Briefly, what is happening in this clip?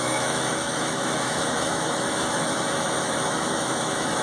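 1984 Mazda RX-7's 12A two-rotor rotary engine cold-starting on choke after sitting 13 years.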